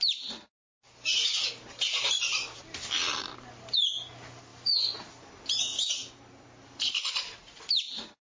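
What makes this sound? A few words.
ground squirrel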